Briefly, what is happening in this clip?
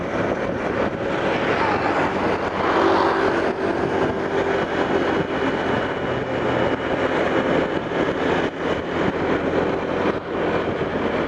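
Steady road noise from travelling along a busy highway: vehicle engines and tyres, with engine hums coming and going as vehicles pass.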